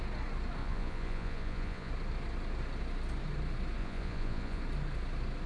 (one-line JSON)
{"title": "Su'ao Township, Yilan County - In front of the convenience store", "date": "2014-07-28 13:34:00", "description": "In front of the convenience store, At the roadside, Traffic Sound, Hot weather", "latitude": "24.60", "longitude": "121.83", "altitude": "16", "timezone": "Asia/Taipei"}